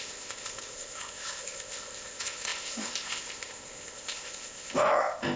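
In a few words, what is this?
puppy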